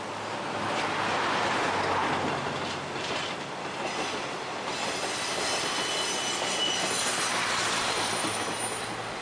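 A KiHa 185 series diesel railcar passing along the rails, loudest about two seconds in, then fading and swelling again as it runs out of sight. In the second half, thin high squeals from the wheels sound over the running noise.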